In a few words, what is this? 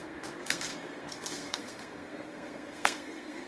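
room tone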